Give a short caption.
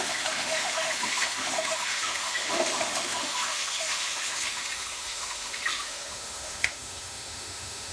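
Toilet flushing.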